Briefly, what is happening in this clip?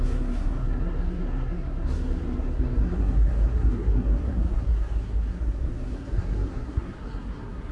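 City street traffic.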